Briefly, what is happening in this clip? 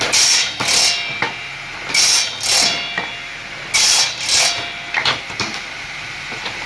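Table saw with a circular blade cutting pallet-wood boards into blocks.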